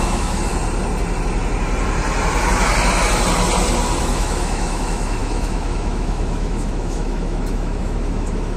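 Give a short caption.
A column of six-wheeled army cargo trucks passing one after another on a wet road, heard from inside a car: a steady low engine rumble, with tyre hiss swelling and fading as each truck goes by.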